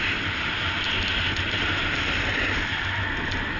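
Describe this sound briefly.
Skis sliding and scraping over packed snow.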